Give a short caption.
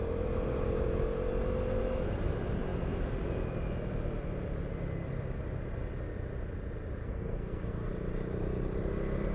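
KTM 390 Duke's single-cylinder engine running while riding, its pitch slowly rising and falling several times as the throttle is opened and closed, over a steady low rush of wind noise.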